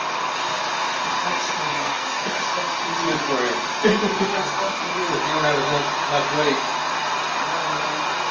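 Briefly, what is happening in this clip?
Motor-driven honey extractor running steadily as it spins the frames in its drum: a constant whir with a steady hum.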